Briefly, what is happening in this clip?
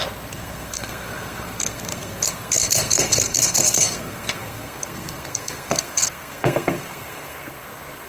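Metal U-bolts and nuts being handled and fitted with a ball-and-socket mount onto a PVC pipe: scattered clicks and knocks.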